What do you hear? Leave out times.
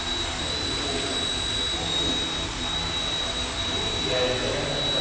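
Eachine E129 micro RC helicopter hovering: a steady high-pitched motor whine that wavers slightly in pitch with the throttle, over a low rotor hum.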